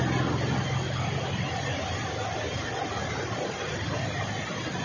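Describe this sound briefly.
Steady rushing of a waterfall cascading down a rock face.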